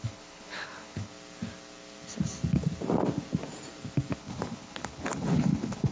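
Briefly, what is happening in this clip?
Handling noise from a live handheld microphone being gripped and fitted to its stand: irregular low thumps and knocks, a few sharper clicks, over a faint steady electrical hum.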